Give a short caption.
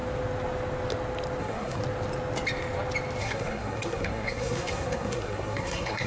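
A badminton rally in an indoor hall: rackets strike the shuttlecock as sharp clicks at irregular intervals, with players' footwork on the court, over a steady low hall hum and rumble.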